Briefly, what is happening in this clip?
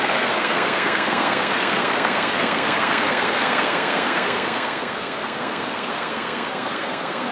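Hot groundwater splashing down through a cooling tower and over terraced, mineral-crusted steps, where it cools before being used for irrigation.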